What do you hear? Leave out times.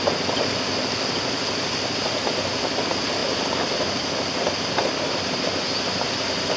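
Small waves washing and breaking along a floating barrier of plastic drums and over a rocky shore, mixed with steady wind on the microphone, under a constant high whine.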